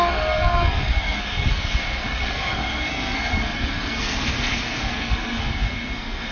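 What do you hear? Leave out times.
Passenger train running away down the line with a steady low rumble.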